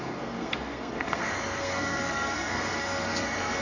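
Small electric motor of a motorized 1-inch aluminum venetian blind, starting about a second in and running with a steady high whine as the blind lowers. A light click comes just before it starts.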